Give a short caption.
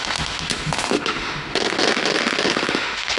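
Sustained battle-reenactment gunfire: rifles and machine guns firing blanks in a dense, continuous crackle of overlapping shots, with bursts of rapid fire.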